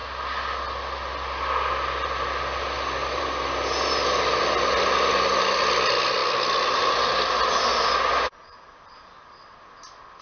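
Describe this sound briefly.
A steady drone like a distant engine grows gradually louder.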